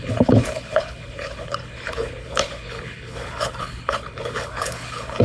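Crunchy, bead-filled slime being dug out of a plastic jar by hand: soft crunches and scrapes, with a few sharp knocks of the plastic container, the loudest about half a second in and near the end.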